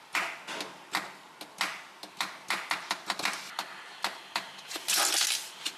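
Small plastic LEGO bricks being handled, a quick uneven series of sharp clicks and clatters. The clicks are densest about five seconds in.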